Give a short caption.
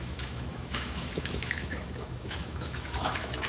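Dog eating and lapping at a stainless steel bowl.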